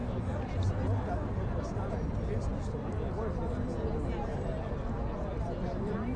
Atmosphere before Demonstration Budapest - Atmosphere before Demonstration
A guy called Ahmed was convicted for ten years because of 'terrorism'. He spoke through a megaphone during refugees crossed the former closed border to Hungary and threw three objects, but it is unclear if he hit someone. Named after the village 'Racoszi' the eleven imprisoned refugees are supported by a campaign of the group MIGSZOL. Recorded with a Tascam DR-100
Rákóczi út, Hungary